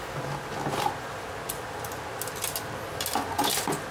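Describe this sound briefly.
Plastic model-kit runners (sprues) clicking and tapping against each other as they are handled.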